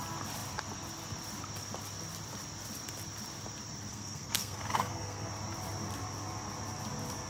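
Steady high-pitched chorus of crickets, with faint soft hoof footfalls of a horse walking on grass. A brief sharp noise and short rush of sound about four and a half seconds in.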